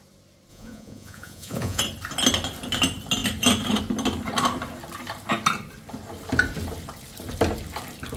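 Clatter and clinking of dishes and cutlery, beginning after a short quiet stretch about two seconds in and going on in quick, irregular knocks and clinks.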